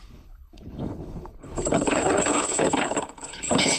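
Anchor rope and steel chain being hauled aboard a wooden boat, the chain clinking and rattling as it piles into the bow. The clatter builds from about a second in and stays busy to the end.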